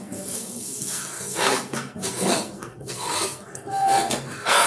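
A rubber balloon being blown up by mouth: about half a dozen breathy puffs of air into it, with quick inhalations between. A short, low thump near the end is the loudest sound.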